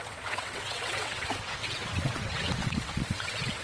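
Water sloshing and splashing around legs wading through a shallow stream, over the steady rush of the flowing water; the sloshing gets heavier from about halfway.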